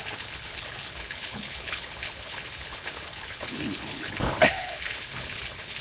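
Steady patter of rain, many fine ticks over a continuous hiss, with one sharp knock about four and a half seconds in.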